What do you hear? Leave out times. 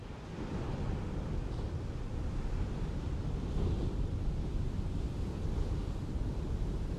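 Ocean surf: waves washing onto a beach in long swells and ebbs.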